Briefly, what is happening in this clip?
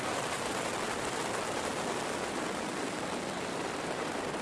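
Yamaha motorcycle engine running at road speed, its pitch climbing several times as it accelerates out of bends, under a heavy rush of wind noise.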